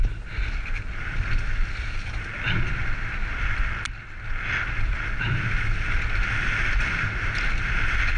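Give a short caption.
Wind buffeting a helmet-mounted GoPro, with mountain-bike tyres rolling fast over a dirt singletrack and frequent short knocks and rattles as the bike hits bumps.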